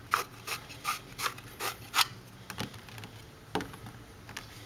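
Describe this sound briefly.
Hard plastic parts of a cord-lock clamp clicking, tapping and rubbing as they are handled, pulled apart and fitted over an extension cord's plug ends on a tabletop.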